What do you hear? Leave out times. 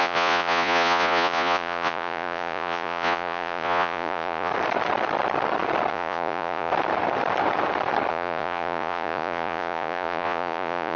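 Can-Am Ryker three-wheeler's engine running under way, with wind and road noise rushing over the microphone.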